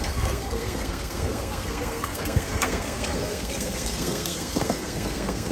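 Steady rain falling, with scattered drips and sharp taps, the loudest about two and a half seconds in.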